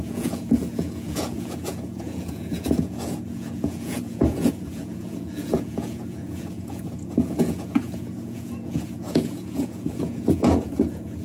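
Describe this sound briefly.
A wooden spoon scraping and tapping against a frying pan while stirring and folding a thick carrot and milk-powder barfi mixture into a dough.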